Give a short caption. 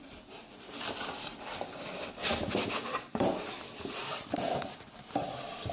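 Handling noise from a rigid black watch box being opened and moved about on a wooden table: the lid and sleeve rubbing and scraping, with sharp clicks and knocks in irregular bursts and a few short pauses.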